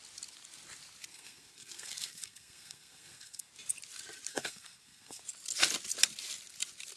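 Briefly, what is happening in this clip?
Split kindling sticks and bark being laid onto a small, newly lit fire: scattered wooden knocks and clacks with dry rustling between them.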